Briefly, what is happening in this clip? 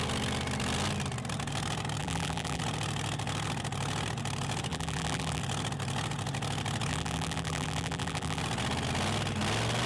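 Supercharged engine of a mud dragster running loud and lumpy, with a few short throttle blips that swing the pitch up and down.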